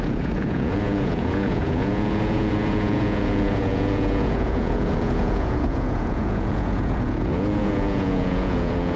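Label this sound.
kart engine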